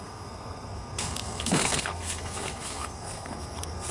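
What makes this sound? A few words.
footsteps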